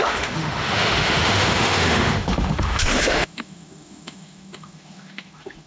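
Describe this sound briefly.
Kayak paddling: water splashing and trickling from the paddle and against the hull in irregular bursts, with low wind rumble on the microphone.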